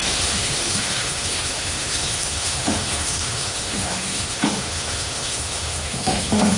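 Liver masala sizzling in hot oil in a kadai while a wooden spatula stirs and turns it, with a few short scrapes and knocks of the spatula against the pan.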